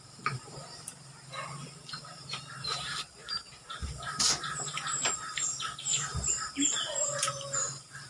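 Mouth sounds of a person eating soft soursop pulp, with scattered smacks and one sharp click about four seconds in. A bird chirps in quick repeated notes in the second half.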